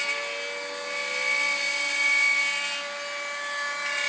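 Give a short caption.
Small variable-speed laminate router on a homemade CNC machine, running with a steady high whine while its bit cuts into a wooden board. Stepper motors driving the axes sing in gliding tones that rise and fall as the gantry speeds up and slows down.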